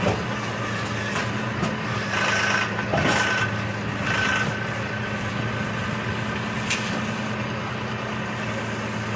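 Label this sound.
tractor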